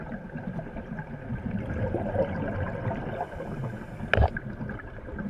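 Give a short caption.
Underwater sound picked up by a camera in its housing.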